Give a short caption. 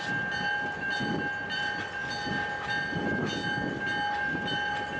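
Freight train of covered hoppers behind a diesel locomotive rolling slowly past.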